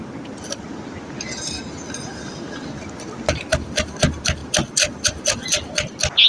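Wooden pestle pounding chopped onion in a wooden mortar: quick, even knocks, about four a second, starting about three and a half seconds in and pausing briefly near the end.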